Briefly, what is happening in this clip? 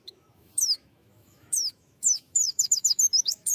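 White-eye (pleci) singing.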